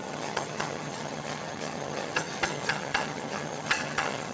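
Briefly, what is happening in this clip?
Wooden mallet striking a wood chisel, chopping a mortise in a timber workpiece: irregular sharp knocks, some in quick runs of three or four strikes.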